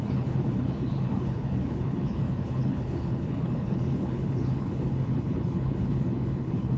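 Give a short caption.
Steady cabin noise inside a Boeing 737-800 airliner descending on approach: the even drone of its engines and the airflow, with a strong low hum underneath.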